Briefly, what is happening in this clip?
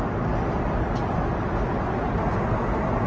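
Steady rushing cabin noise inside an Airbus A350-900 at cruise, the airflow and engine sound heard from a seat in the cabin.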